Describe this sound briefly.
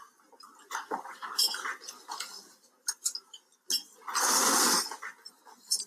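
Irregular clatter and clinks of dishes and cutlery, with a few brief murmured voices, in a film's prison scene.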